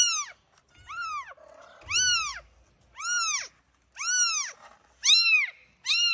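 A very young kitten mewing over and over, about eight high-pitched cries roughly a second apart, each rising and then falling in pitch.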